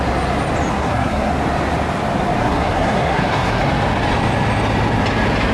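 Road traffic below: a steady hum of vehicles, one passing and growing slightly louder. A faint high chirp about half a second in and a short click near the end.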